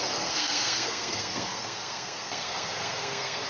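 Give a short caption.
Model trains running on a layout.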